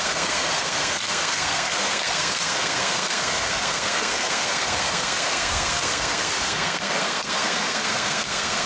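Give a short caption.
Steady rush of flowing water.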